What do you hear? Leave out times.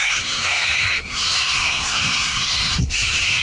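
A large flock of little corellas screeching and squawking, many harsh calls overlapping without a break.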